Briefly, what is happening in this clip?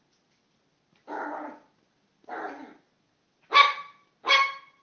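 Dogs barking in play: short barks in ones and pairs with pauses between.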